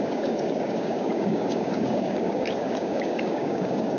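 Steady rushing wash of shallow sea water over rocks and reef, an even noise without a beat, with a few faint ticks.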